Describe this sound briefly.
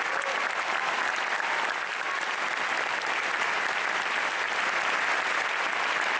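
Theatre audience applauding steadily at a curtain call.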